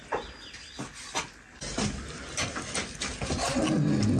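Cleaver knocking on a wooden chopping board as cooked pork is sliced: a string of separate sharp knocks, roughly one every half second to a second.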